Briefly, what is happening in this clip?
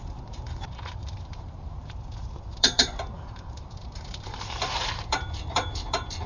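Metal clinks and scrapes from a breaker bar and socket being worked on a tight exhaust bolt under a car.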